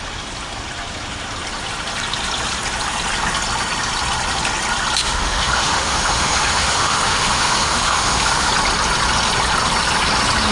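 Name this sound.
ice maker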